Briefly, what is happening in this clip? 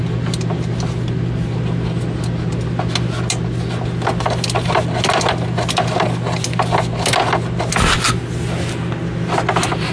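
Scattered metallic clicks and clinks of a hand wrench working bolts on an engine's coolant crossover tube, with hands rubbing against hoses and brackets. The clicks come in small clusters over a steady low hum.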